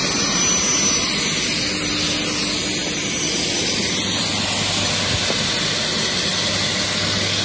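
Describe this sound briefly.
Haffner DGS 187 double mitre saw running, its 3 kW motors spinning the 500 mm blades free: a steady rushing whir.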